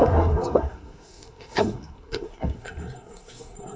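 Scattered knocks and rattles from an open safari jeep's body and fittings on a rough forest track, after a low rumble that fades in the first second. A faint steady high whine sets in about three seconds in.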